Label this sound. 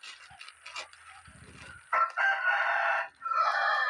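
rooster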